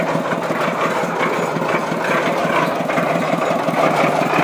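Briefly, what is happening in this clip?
Small engine of a homebuilt cement mixer running steadily, driving the drum.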